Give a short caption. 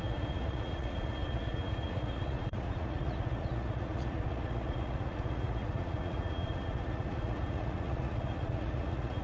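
Diesel locomotive engines idling in a rail yard: a steady low rumble with a faint steady whine over it.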